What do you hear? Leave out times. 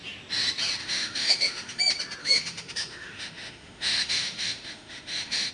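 Puff-throated babbler calling: short, high whistled phrases repeated again and again with brief pauses, over a busy clicking background.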